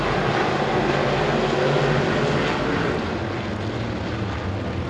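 Pack of IMCA Modified dirt-track race cars with V8 engines running at race speed, a dense blend of engines heard from the stands. It swells about two seconds in and eases a little after three.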